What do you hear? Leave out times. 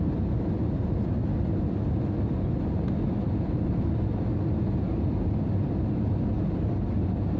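Steady low rumble of cabin noise inside an Airbus A320 airliner during its descent on approach to land.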